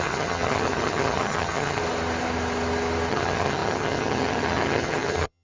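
Troy-Bilt Pony riding mower engine running steadily at close range. It cuts off abruptly near the end.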